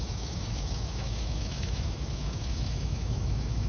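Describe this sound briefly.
Handheld IK Multi Pro 2 pump sprayer spraying car-shampoo foam onto a wheel.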